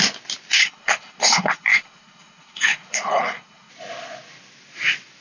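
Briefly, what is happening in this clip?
Digimon Card Game BT09 X Record foil booster pack crinkling as it is handled and opened by hand.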